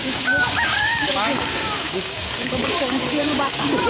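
A rooster crowing once, a call of a little over a second starting about half a second in, over people's voices.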